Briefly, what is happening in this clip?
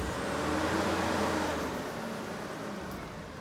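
Mack LEU garbage truck with a Heil Freedom body running as it pulls up along the carts.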